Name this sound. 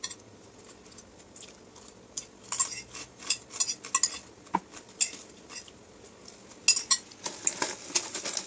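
cutlery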